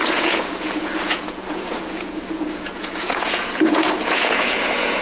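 Paper rustling: sheets of paper being handled and leafed through at a table, in a few short bursts with quieter handling between.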